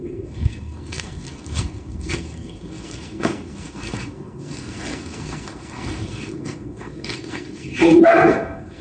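A dog barks once, loudly, near the end, with faint scattered clicks and rustles before it.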